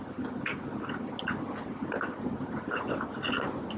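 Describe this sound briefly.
Pressed eyeshadow being scraped and crumbled out of palette pans with a small plastic tool: irregular dry scratching and crackling clicks, bunched in short clusters.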